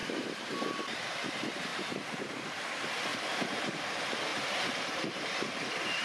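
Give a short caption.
RC Volvo 6x6 dump truck driving over beach sand, its drive running under a steady rush of noise.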